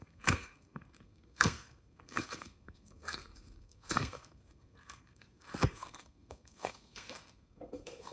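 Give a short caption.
Soft slime being pushed out of a plastic heart-shaped mold and squeezed by hand.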